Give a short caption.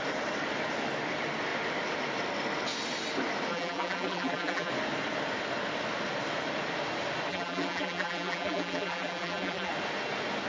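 Automatic A4 paper roll-to-sheet cutting machine running: a loud, steady, dense mechanical noise from its cutting and feeding section.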